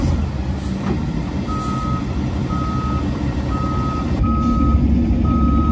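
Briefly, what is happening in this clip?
Heavy diesel trucks idling and running, with the sound changing abruptly a few times.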